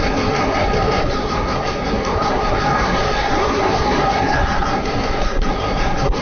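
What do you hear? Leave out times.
Diesel freight locomotive's multi-tone air horn sounds two long blasts, a short one and a final longer blast, the grade-crossing signal, over the engine's low rumble. After the horn stops, the hopper cars keep rolling past with a steady rumble and clatter on the rails.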